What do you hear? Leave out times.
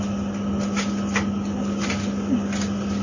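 A steady, even machine hum with several faint clicks and taps scattered through it.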